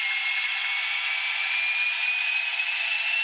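ESU BR232 model diesel locomotive running under its DCC sound decoder, playing the diesel engine sound through its small speaker. It gives a steady rush with no bass, topped by a thin whine that climbs slowly in pitch as the locomotive picks up speed.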